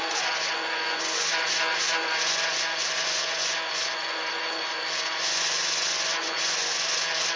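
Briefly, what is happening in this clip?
Electric motors and propellers of a tricopter running steadily, picked up on board by the phone it carries: a steady multi-toned motor buzz over a rushing hiss.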